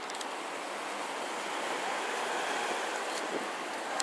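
Street traffic noise: a steady rushing sound of passing vehicles that grows somewhat louder in the middle and then eases.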